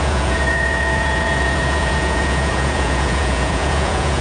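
Stationary 521 series electric train's onboard equipment running: a steady low hum with a noisy whir and thin whining tones, one high whine sounding from about half a second in until about three and a half seconds.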